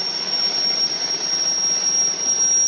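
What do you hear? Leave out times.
Light turbine helicopter running on the ground with its rotor turning: a high turbine whine climbs slowly in pitch throughout as the engine speeds up, over a steady rushing noise.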